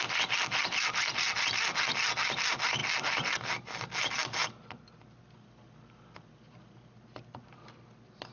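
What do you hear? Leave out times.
Jeweler's saw with a very fine blade piercing out a metal clock-wheel blank, rapid back-and-forth rasping strokes.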